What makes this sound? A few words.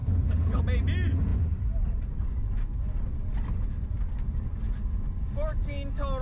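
race car engine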